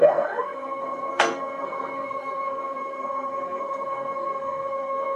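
CNC router's stepper motors jogging the gantry: a whine rises in pitch as the motors speed up, then holds a steady tone. One sharp click about a second in.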